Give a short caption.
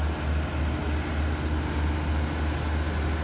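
Diesel engine of a standing passenger train idling: a steady low rumble with a quick flutter in it and a faint steady hum above.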